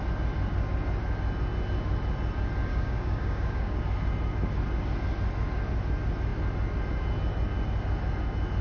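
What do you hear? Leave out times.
Steady low machinery rumble, unchanging throughout, with a few faint steady whining tones above it.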